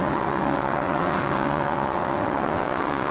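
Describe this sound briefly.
Jet airliner engines running: a steady noise with several held tones underneath.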